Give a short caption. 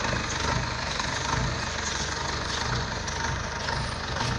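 Mahindra jeep's engine running at low speed as the four-wheel-drive jeep crawls over a loose rocky track, with a few sharp clicks along the way.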